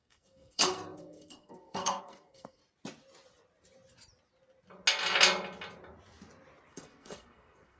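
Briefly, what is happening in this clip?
Clanks and knocks of a rusty steel battery box being handled and set up against a truck's steel chassis rail.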